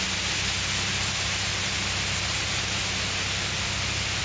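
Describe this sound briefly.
Steady wind blowing through the trees and across the microphone: a low rumble under an even hiss of rustling leaves.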